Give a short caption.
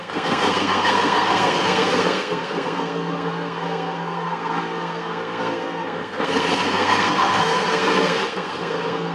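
Metal planer running, its table carrying the casting back and forth under the tool bit while the tool takes a very light cut on the cast crosshead ways.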